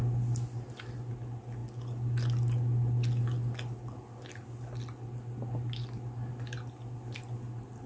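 Person biting into a slice of pizza and chewing it: short mouth clicks scattered through the chewing. A steady low hum runs underneath.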